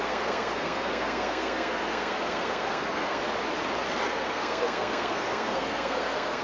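Steady rush of a fast mountain river, an even hiss of running water with no breaks.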